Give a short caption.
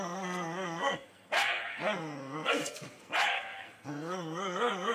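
Dog barking at a kitten: several short, sharp barks between long, wavering drawn-out growling cries.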